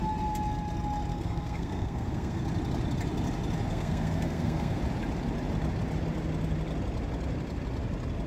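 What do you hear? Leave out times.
Heritage diesel locomotive's engine running with a heavy low rumble.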